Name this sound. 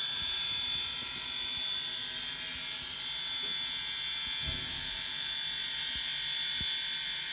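steam locomotive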